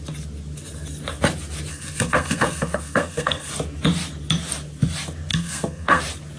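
A series of light knocks and taps, roughly two a second, starting about one and a half seconds in, over a faint low hum.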